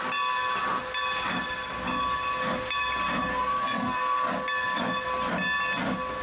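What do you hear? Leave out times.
Great Western No. 90, a 2-10-0 steam locomotive, working a train with a regular exhaust chuff over a continuous hiss and steady tone of escaping steam.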